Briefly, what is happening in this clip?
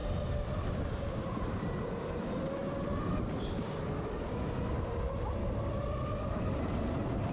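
Electric go-kart's motor whining, its pitch rising and falling as the kart speeds up and slows through the corners, over a steady rushing noise.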